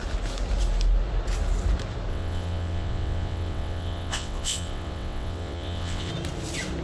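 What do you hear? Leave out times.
Handling noise from a bouquet being worked by hand.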